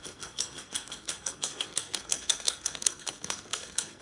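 Pet claws clicking on a hard tile floor: a faint, quick, irregular run of sharp taps, about five or six a second, that stops abruptly near the end.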